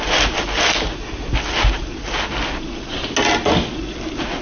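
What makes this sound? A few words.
knife cutting cake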